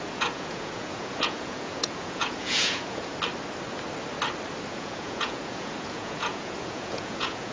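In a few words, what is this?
ticking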